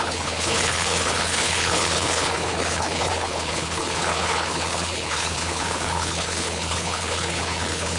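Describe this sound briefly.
Motorboat engine running steadily at speed, with water and spray rushing past the hull.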